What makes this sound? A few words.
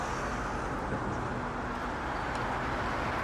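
audience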